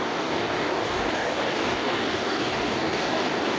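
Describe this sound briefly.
Rough ocean surf breaking on a sandy beach: a steady, even wash of noise with no breaks.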